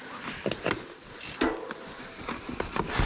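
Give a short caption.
Mountain bike riding over a rocky, rooty trail.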